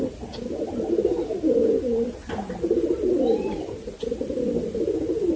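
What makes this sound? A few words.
pigeon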